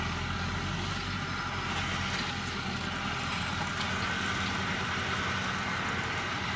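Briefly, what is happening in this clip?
Massey Ferguson tractors' diesel engines running as they work a hay field.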